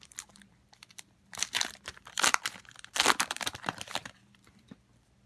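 Foil wrapper of a football trading-card pack being torn open and crinkled in the hands. The rustling comes in several short spells and stops about four seconds in.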